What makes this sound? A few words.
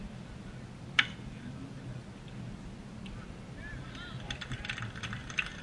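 baseball crowd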